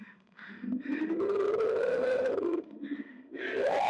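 A person's long, drawn-out vocal cry of about two seconds, rising and then falling in pitch, with a few short vocal sounds just before it.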